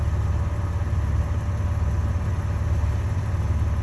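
Steady low rumble with faint, even hum tones above it, unchanging throughout.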